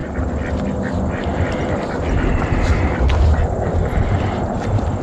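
Ducks quacking faintly against a quiet outdoor background.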